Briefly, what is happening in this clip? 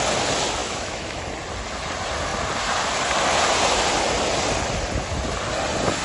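Small waves breaking and washing up the beach.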